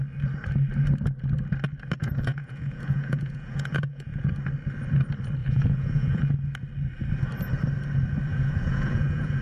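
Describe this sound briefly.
Mountain bike riding a dirt and gravel trail, heard from a camera mounted on the bike: a steady rumble of wind and tyres with frequent clicks and rattles from the bike and loose stones.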